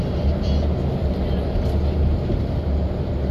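Steady low rumble of engine and road noise inside a moving city transit bus.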